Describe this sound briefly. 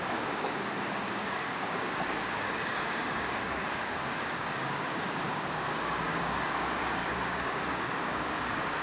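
Keihanna Line electric train coming along the track at low speed.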